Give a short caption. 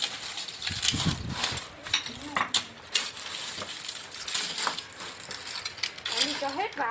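Snail shells clattering against each other and the metal pot as a metal ladle stirs them during stir-frying: a dense, continuous run of sharp shell clicks.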